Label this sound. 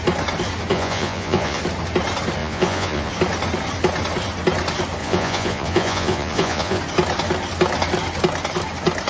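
heading machine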